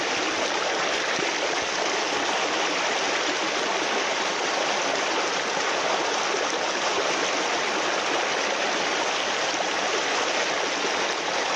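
Fast, shallow creek water rushing right beside the microphone: a steady, even rush that holds at the same level throughout.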